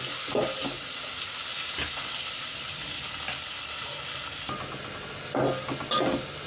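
Sliced onions sizzling in hot oil in a metal pan, with a metal spatula scraping and stirring them briefly near the start and again a few times about five and a half seconds in.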